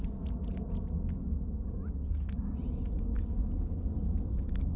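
Black-billed magpie pecking at peanuts and seed in a tray feeder: a scattered run of sharp taps and clicks over a steady low rumble.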